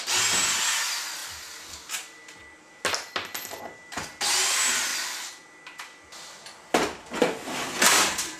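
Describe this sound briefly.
Kitchen demolition: irregular knocks, bangs and clatter of wood and metal being pried and handled.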